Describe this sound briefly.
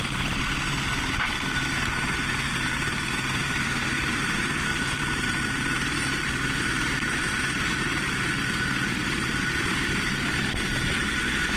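Helicopter engine and rotors running with a steady hum.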